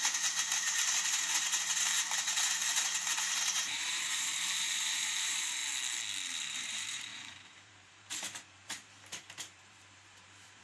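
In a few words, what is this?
blender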